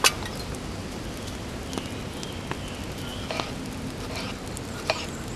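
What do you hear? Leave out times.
Wood campfire crackling, with irregular sharp pops and snaps.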